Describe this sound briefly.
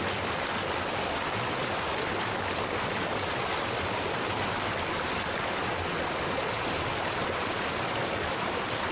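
River water flowing: a steady, even rush of water with no let-up.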